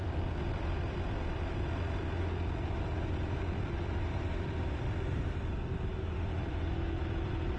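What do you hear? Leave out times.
Honda Super Cub C125's air-cooled single-cylinder four-stroke engine running while the bike is ridden, its note rising and falling a few times with speed. The engine runs over a steady rush of wind and road noise.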